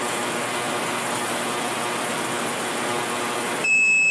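Vevor 10-litre ultrasonic cleaner running a cleaning cycle: a loud, dense, steady buzzing hiss from the tank. It cuts off near the end and the unit gives a loud, steady beep, signalling that the timed cycle is done.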